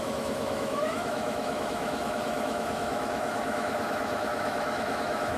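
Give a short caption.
CNC lathe turning a round metal mould blank under coolant spray.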